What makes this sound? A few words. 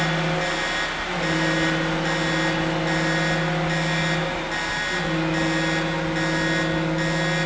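horn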